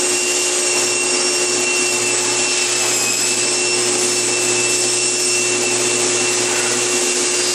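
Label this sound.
table saw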